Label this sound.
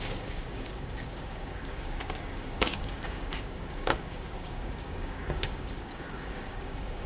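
playing cards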